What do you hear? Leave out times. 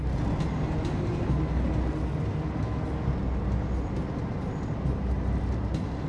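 Convoy of armoured military vehicles driving past: a steady, heavy low engine rumble with a faint scattered clatter.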